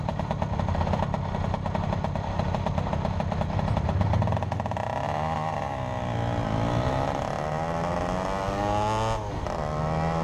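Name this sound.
scooter engine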